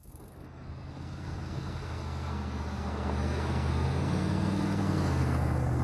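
A motor vehicle driving, its low engine hum and road noise growing steadily louder over the first few seconds.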